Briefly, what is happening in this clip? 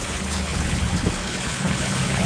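A 4x4 engine running low as the vehicle drives slowly past close by on a gravel track, with tyre noise on the gravel and wind on the microphone.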